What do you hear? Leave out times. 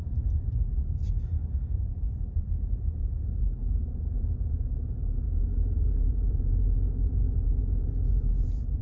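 Car driving on a snow-covered road, heard from inside: a steady low rumble of tyres and engine.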